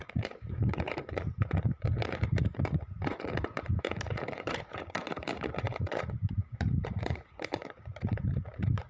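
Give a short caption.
Wax crayons clicking and rattling against one another in a 24-count crayon box as fingers pick them up and shuffle them, a dense run of irregular clicks with some dull knocks from handling.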